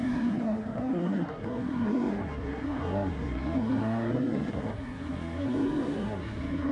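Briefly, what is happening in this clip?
Off-road motorcycle engine revving up and down over and over as the throttle is worked on rough ground, with overlapping engine notes at times.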